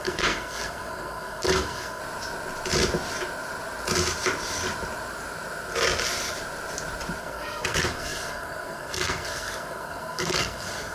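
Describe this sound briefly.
Kitchen knife slicing through a halved onion and knocking on a wooden chopping board.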